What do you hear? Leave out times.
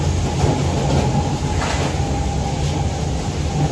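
Inside a Z20500 double-deck electric train's motor car running at speed: a steady low rumble from wheels and motors, with a traction whine that slowly falls in pitch.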